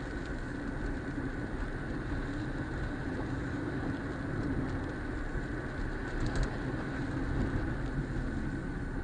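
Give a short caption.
Steady engine and tyre noise of a vehicle driving on a wet road, heard from inside the cabin.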